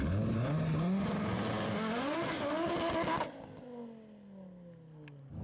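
Car engine revving hard, its pitch climbing in steps for about three and a half seconds, then backing off suddenly, the pitch falling away over the next two seconds before the engine picks up again near the end.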